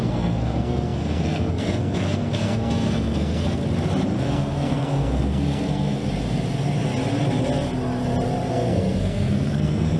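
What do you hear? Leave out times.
Several demolition-derby compact cars' engines running and revving at once, their pitches rising and falling over one another.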